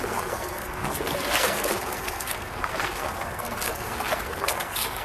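Kayak paddling on calm river water: paddle blades dipping and splashing, with scattered light knocks and clicks against the plastic hull over a steady low rumble.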